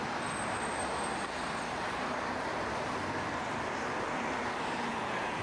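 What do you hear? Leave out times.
Steady city street traffic, with heavy vehicles running past: a tanker truck and an articulated city bus among cars.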